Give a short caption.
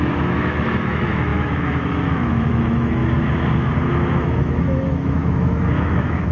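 Engines of a Chevrolet truck and a Jeep running hard at high revs as they race away down a dirt drag strip.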